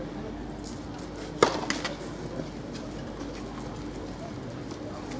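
A tennis racket striking the ball once, a sharp loud knock just under one and a half seconds in, followed by two lighter knocks, over a steady low hum.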